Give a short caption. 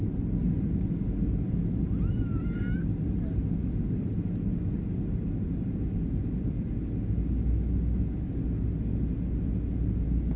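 Steady low rumble of a Boeing airliner's jet engines and rushing airflow, heard from inside the passenger cabin on approach to landing.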